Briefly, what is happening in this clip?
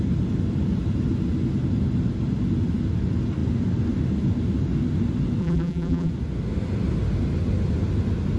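Cabin noise of a Boeing 777-300ER on descent: a steady low rumble of GE90 engines and airflow.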